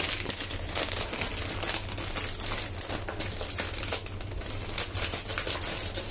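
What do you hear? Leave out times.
Spoons clinking and scraping against a glass baking dish as bow-tie pasta is tipped in from a steel colander and stirred.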